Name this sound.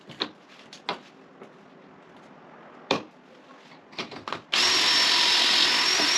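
cordless drill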